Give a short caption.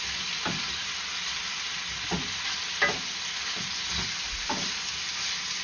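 Chicken pieces and sliced onions sizzling steadily in a frying pan, with irregular knocks and scrapes of a wooden spoon against the pan as they are stirred.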